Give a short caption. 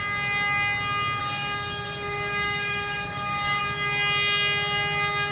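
Diesel locomotive horn sounding one long, unbroken blast over a low rumble.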